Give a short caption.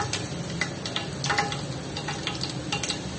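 Hot oil sizzling and crackling in a steel pot of frying mackerel, with a few light metal clinks as tongs lift the fish out.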